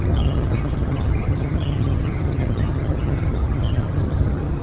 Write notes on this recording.
Walking in the university, Holiday Many tourists, Very hot weather